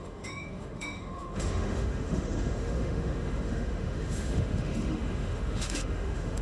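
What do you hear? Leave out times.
Norfolk Southern diesel locomotives running past with engines rumbling and a bell ringing at a steady pace.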